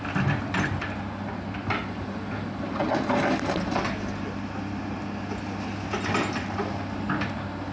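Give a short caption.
Tracked excavator travelling slowly, its steel crawler tracks clanking and rattling in uneven bursts over a steady diesel engine hum.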